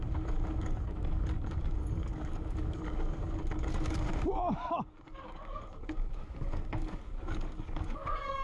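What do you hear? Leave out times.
Mountain bike rolling fast down a dirt forest trail: a steady rumble of tyres and wind on the camera mic.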